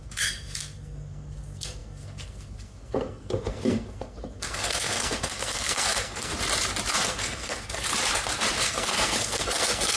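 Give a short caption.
Hard plastic parts clicking and tapping as they are handled.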